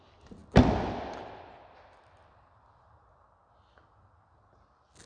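The front door of a 2021 Ford F-250 crew-cab pickup slammed shut once, about half a second in, with a long echo fading over the next two seconds.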